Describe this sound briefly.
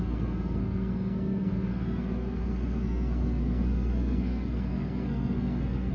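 Heavy diesel engine of an L&T Poclain 300 tracked excavator running steadily.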